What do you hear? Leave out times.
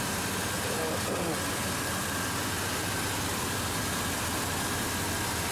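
Freshly installed Chevy 4.3-litre V6 engine idling steadily, heard close at the open engine bay, running smoothly. A thin steady high tone sits over the idle throughout.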